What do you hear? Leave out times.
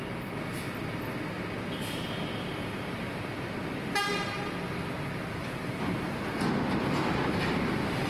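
Heavy diesel truck engines running in a steady drone.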